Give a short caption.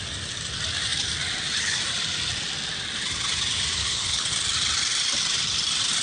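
Beetleweight combat robot's small brushless drive motors whirring as it is driven around on a hard tile floor.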